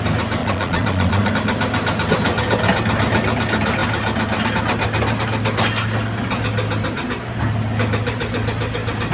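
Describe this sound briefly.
Caterpillar 320 hydraulic excavator's diesel engine running steadily at close range, with a few sharp knocks of rock and steel.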